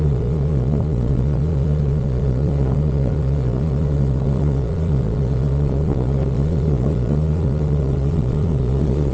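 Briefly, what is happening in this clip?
Yamaha Aerox 155 scooter's single-cylinder four-stroke engine running at a steady cruising speed: an even drone over a low rumble, with no change in engine speed.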